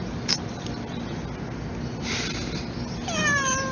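A domestic cat meowing once near the end, a single call that falls slightly in pitch.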